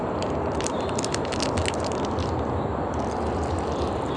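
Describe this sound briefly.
Liquid soup base squeezed from a plastic sachet onto soba noodles.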